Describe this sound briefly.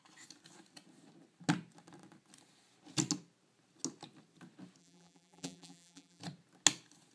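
Plastic clicks, taps and scraping of a GoPro quick-release buckle mount being squeezed, slid out of and pushed back into its flat mount base. The sounds come irregularly.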